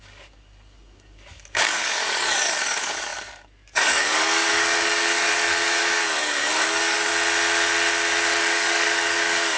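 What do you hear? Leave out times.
Clicks and small knocks as parts of a Makita rotary hammer are handled.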